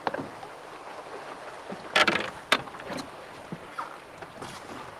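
Steady wind and water noise around an open fishing boat, with a short, loud scuffling burst about two seconds in and a sharp knock just after it.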